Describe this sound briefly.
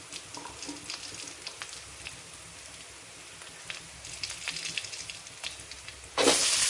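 Ginger, garlic and curry leaves frying in oil in a metal kadai, a soft sizzle under a slotted spatula.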